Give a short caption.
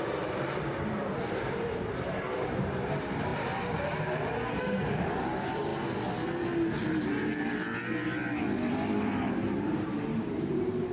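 A pack of off-road race trucks racing past, several engines revving at once, their pitch rising and falling as they accelerate and lift.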